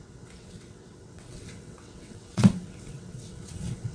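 Trading cards being handled and flipped through in gloved hands, faint card-on-card rustling with one sharp tap a little over halfway through.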